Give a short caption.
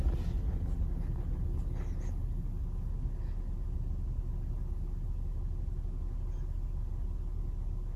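Union Pacific freight train's last cars passing close by, heard from inside a car.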